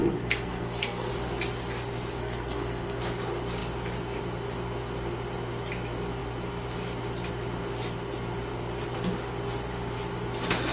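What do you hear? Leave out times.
Scattered soft clicks and mouth noises of someone eating fast food.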